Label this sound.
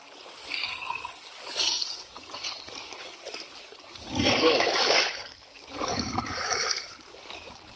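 water splashing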